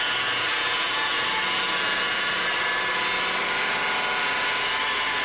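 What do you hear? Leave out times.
Rotary car polisher running with a foam pad on the paint, a steady motor whine.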